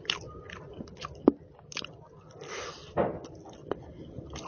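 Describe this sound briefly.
Close-miked chewing of a hand-fed mouthful of rice, curry and fried fish, with many sharp wet mouth clicks and smacks and a couple of longer squishy, noisy stretches.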